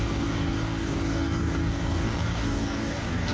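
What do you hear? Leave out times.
Bobcat E50 mini excavator's 49.5 HP Doosan diesel running steadily under hydraulic load as the boom, bucket and upper structure are worked. A few sharp metallic knocks come from the machine.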